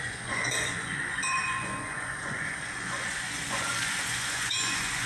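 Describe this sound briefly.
A few light knocks and clinks of kitchen utensils over a faint steady hiss, as a chapati is handled and cooked on an iron tawa.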